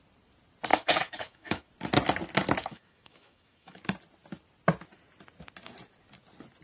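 Scratching and rustling as a cat rolls and paws at the carpet and the sofa's fabric: a dense run of rough scrapes between about a half and two and a half seconds in, then scattered single scrapes and clicks.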